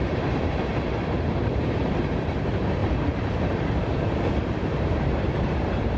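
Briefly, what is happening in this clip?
Freight train cars, tank cars and covered hoppers, rolling past with a steady rumble of steel wheels on the rails.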